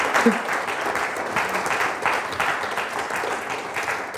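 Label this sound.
applause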